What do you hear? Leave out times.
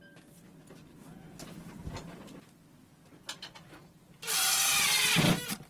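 Power drill driving screws to mount the ELCI panel to a wooden bulkhead.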